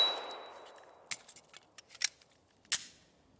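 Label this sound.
pistol shot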